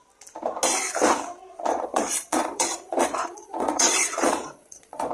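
Steel spoon stirring paneer through thick gravy in a metal kadai, a string of irregular scrapes and clinks against the pan's sides and bottom.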